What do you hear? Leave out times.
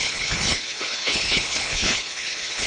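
Angle grinder with its disc against steel inside a van's sheet-metal body: a steady harsh hiss with uneven surges as the disc bites, smoothing down rough protrusions on the metal.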